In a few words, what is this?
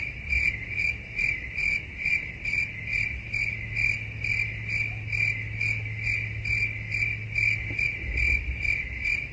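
cricket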